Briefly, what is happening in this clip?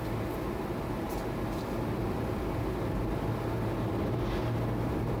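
Steady tyre and wind noise inside the cabin of a Hyundai Ioniq Electric cruising at about 90 km/h, with a low road hum and no engine note.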